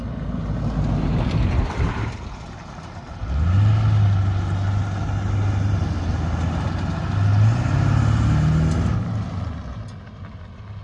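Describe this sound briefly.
Ford 7.3 Power Stroke V8 turbodiesel heard from inside the cab, accelerating through the automatic's gears.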